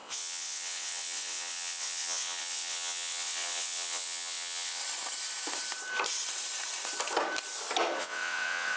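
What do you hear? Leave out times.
Plasma cutter making the last cut through the 16-gauge steel floor's transmission tunnel.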